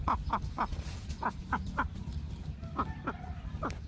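Domestic hen clucking: short, falling clucks in three quick runs of about three each, over a low steady rumble.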